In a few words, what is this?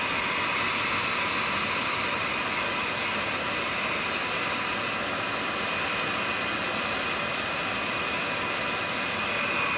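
heat gun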